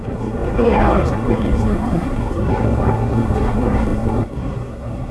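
Steady road and engine rumble inside a moving car's cabin, with indistinct voices talking over it.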